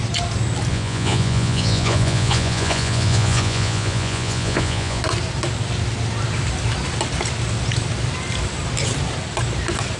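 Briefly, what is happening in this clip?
Spoon clinking and scraping on a plate while eating: a scattering of sharp clicks.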